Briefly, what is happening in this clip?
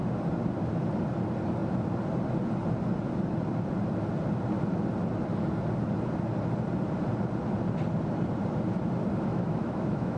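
Boeing 777-200 cabin noise in flight: a steady, even roar of the engines and the air rushing past the fuselage, with no changes.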